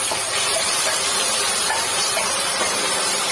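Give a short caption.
Wet ground onion paste sizzling in hot ghee and oil in a steel pan, a loud steady hiss, with a few light scrapes of the steel bowl and spatula against the pan.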